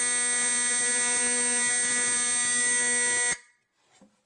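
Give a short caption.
Simplex 4051 24-volt DC fire alarm horn sounding continuously with a loud, steady buzzing tone.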